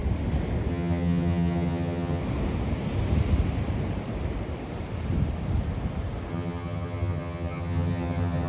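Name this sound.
ocean waves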